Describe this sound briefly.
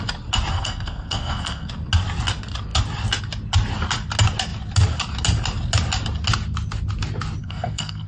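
A hand brayer rolling tacky acrylic paint back and forth over a gel printing plate, making a quick, irregular run of sharp sticky clicks.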